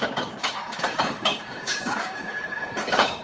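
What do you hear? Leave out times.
Indian Railways passenger coaches rolling past, their wheels clattering with irregular sharp knocks and clinks as the bogies run over the rail joints.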